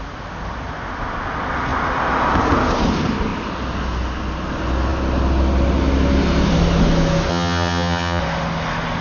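Road vehicles passing by out of sight. The first swells and passes about two seconds in, its sound dropping in pitch as it goes by. A second engine hum then builds, holds, and fades away toward the end.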